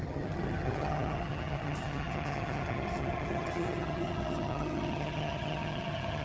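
MTR metro train moving alongside the platform behind the screen doors: a steady low rumble with a motor whine that drifts slightly down in pitch as the sound slowly fades, as when the train slows.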